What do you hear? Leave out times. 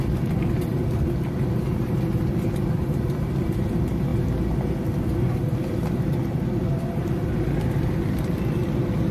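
Steady low rumble of a busy street food stall, with indistinct voices in the background, while eggs fry on a large flat griddle.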